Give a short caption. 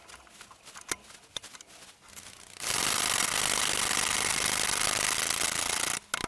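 A turning tool roughing down a large green-wood log spinning on a wood lathe: loud, rough cutting noise that flickers as the irregular, off-centre blank knocks against the tool.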